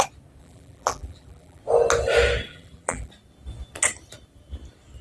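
Five sharp clicks about a second apart, with a short, softer noise about two seconds in.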